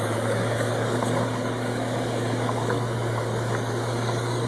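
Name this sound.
engine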